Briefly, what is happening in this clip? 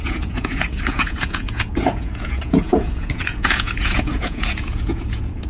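Hands handling cardboard packaging and a smartwatch: scattered rustles, scrapes and light clicks.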